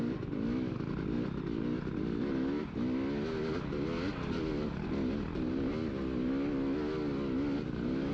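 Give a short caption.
KTM 250 XC dirt bike engine under way on the trail, revving up and down continuously as the throttle is opened and closed.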